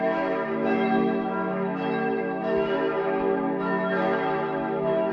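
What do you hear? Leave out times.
Full peal of church bells: several swinging bells ringing together, strike after strike overlapping in a continuous clangour, rung to call to Sunday service.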